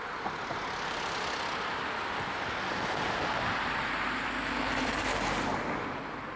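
A car and a white van driving past close by, tyre and engine noise swelling to a peak about four and a half seconds in, then fading as they pull away.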